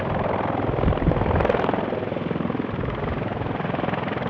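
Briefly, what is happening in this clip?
A CH-53 heavy-lift helicopter running on the ground with its rotor turning.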